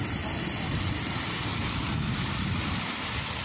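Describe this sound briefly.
Steady roar of rough surf mixed with water rushing down a concrete outflow channel, with wind rumbling on the microphone.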